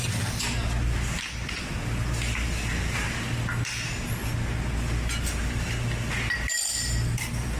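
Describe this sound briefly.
Metal keychain mould plates and a metal strip handled on a workbench, giving scattered metallic clinks and knocks.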